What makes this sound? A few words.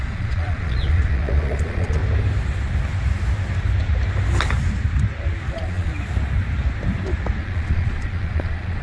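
golf shot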